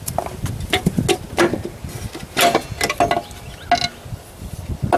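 Cast aluminium belt (CVT) cover of an Arctic Cat 250 ATV being worked loose from the engine case by hand: a string of about ten sharp, irregular knocks and clinks, some with a brief metallic ring.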